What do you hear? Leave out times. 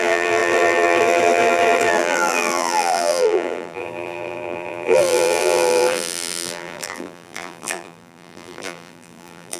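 Bridgeport mill's table power feed motor whining as it drives the table along, its pitch falling as it slows to a stop; it runs again later, rising as it starts and falling as it stops. In between comes a quick run of light taps and clicks.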